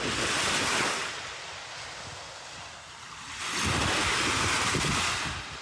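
Small waves breaking and washing up on a sandy beach, in two swells: one fading away in the first second or so, and a louder one about four seconds in. Wind rumbles on the microphone during the louder swell.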